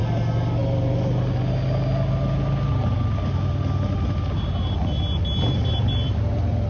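Motorcycle engine running steadily while riding in a group of motorcycles, heard from on the bike; the engine note drops about two and a half seconds in. A few short high-pitched beeps sound near the middle.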